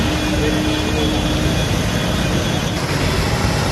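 Traffic driving through a flooded street: vehicle engines running and tyres pushing through standing water. The sound changes character about three seconds in.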